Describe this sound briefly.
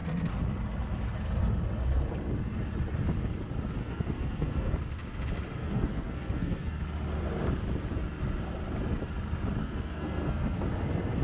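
Small motorboat under way: its outboard motor running, water rushing against the hull and heavy wind buffeting the microphone.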